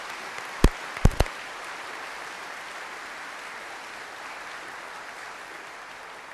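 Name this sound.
audience applause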